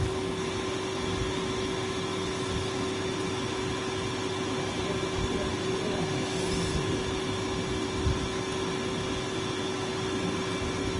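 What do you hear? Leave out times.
A steady machine hum and hiss with one constant mid-pitched tone, and a few soft low knocks.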